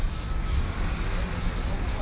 Minzu E. Rd., Zhongshan Dist. - walking on the Road
Dogs barking, Traffic Sound, Various types of automotive shop, Binaural recordings, Zoom H4n+ Soundman OKM II
Zhongshan District, Taipei City, Taiwan, 20 January, 14:39